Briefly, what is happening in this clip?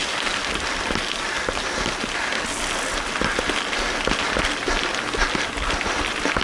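Mountain bike tyres rolling on a loose gravel road: a steady crunching hiss with many irregular knocks and rattles as the bike jolts over stones.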